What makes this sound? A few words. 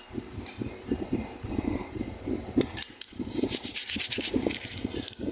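candy wrapper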